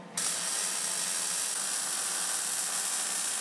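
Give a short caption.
Eastwood MIG 175 welder arc crackling as a bead is laid on 1x1-inch square tubing with C25 shielding gas.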